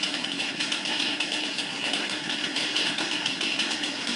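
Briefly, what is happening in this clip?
Two-stroke chainsaw engine running steadily while cutting through overgrown shrubs.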